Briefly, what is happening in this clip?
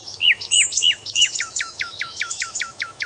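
A small songbird singing: a run of varied high chirps and rapid trills of evenly repeated notes.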